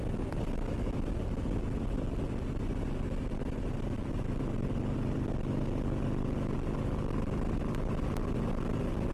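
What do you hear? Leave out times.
Motorcycle engine accelerating up through the gears.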